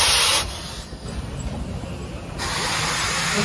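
Steam locomotive venting steam: a short loud hiss at the start, then a second, longer hiss from a little under two and a half seconds in.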